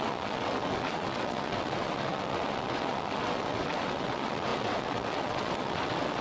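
Steady, even hiss-like noise with a few faint clicks, like wind on a microphone or recording hiss.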